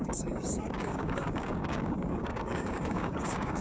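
Wind buffeting the microphone: a loud, steady low rumble and rush.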